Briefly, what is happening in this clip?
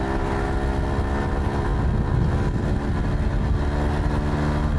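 Suzuki AX100's two-stroke single-cylinder engine and exhaust under way, heard from the rider's seat.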